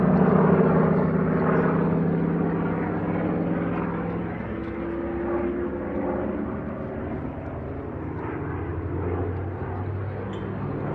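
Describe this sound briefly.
Piston engines of two WWII fighters, the Focke-Wulf Fw 190 A-8's radial and a Spitfire's, droning as they manoeuvre overhead.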